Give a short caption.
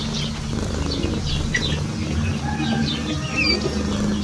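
Roosters crowing at intervals, several times.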